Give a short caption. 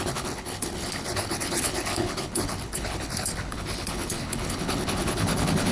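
A colouring stick rubbing and scratching across paper as a drawing is shaded in, a dry rasp broken by irregular sharp ticks from the strokes.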